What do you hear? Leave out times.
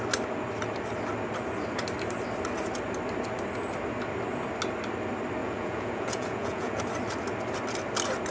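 Light metallic clicks and taps from hands and tools working at the valve gear of a Suzuki DR-Z125's single-cylinder head, scattered throughout with a few sharper clicks.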